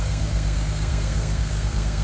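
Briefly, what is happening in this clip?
Packard Clipper engine running. The revs climb and are held at a fast idle.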